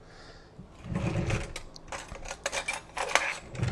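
A kitchen drawer opened and metal utensils inside it clinking and rattling as they are rummaged through: a string of small, quick clicks, with a louder knock at the end.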